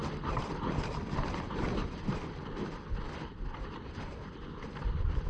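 Wind buffeting the microphone with an uneven low rumble, broken by scattered short clicks and knocks.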